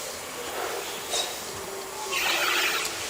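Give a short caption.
Badminton doubles rally heard faintly: intermittent racket strikes on the shuttlecock and squeaks of shoes on the court over low hall noise.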